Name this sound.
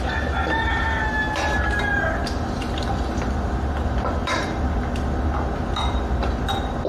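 spoon and bowl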